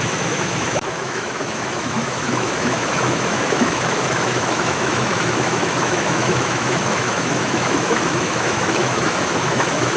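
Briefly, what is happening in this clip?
Forest stream running over rocks.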